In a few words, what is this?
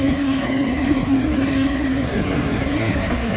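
freight train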